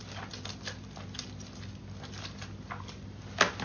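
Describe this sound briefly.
Green glue-based sequin slime being stretched, folded and squeezed by hand, giving soft squishing and sticky clicks.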